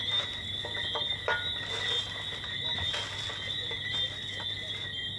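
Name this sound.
knife chopping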